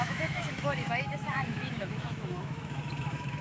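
A vehicle's engine and road noise heard from inside the cabin, a steady low hum, with a woman talking over it.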